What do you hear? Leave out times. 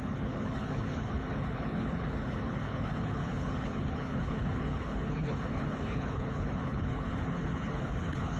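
Steady low engine hum of the Moggill vehicle ferry as it crosses the river toward the ramp.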